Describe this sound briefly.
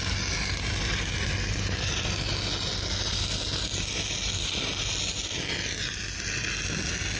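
Stick-welding arc crackling and sputtering steadily as a rod electrode burns along a joint on a steel pipe tee.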